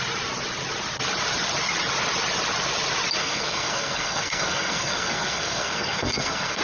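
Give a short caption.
Shrimp, cherry tomatoes and garlic sizzling in butter in a nonstick frying pan, a steady hiss.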